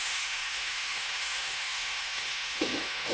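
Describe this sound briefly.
Soaked basmati rice and vegetables sizzling steadily in hot oil in an aluminium pressure cooker as they are stirred slowly with a ladle.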